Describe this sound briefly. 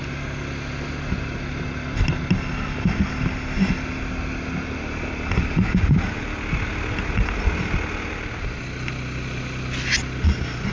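ATV engine running steadily while riding a rough gravel dirt road, with scattered sharp thumps and rattles as the quad jolts over bumps.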